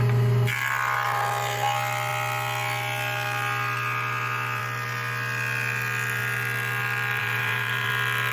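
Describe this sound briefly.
1951 Delta 13x5 planer with its original motor humming steadily.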